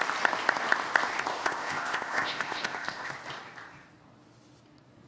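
Audience applauding, with one pair of hands close by clapping distinctly at about four claps a second. The applause fades out a little over three and a half seconds in.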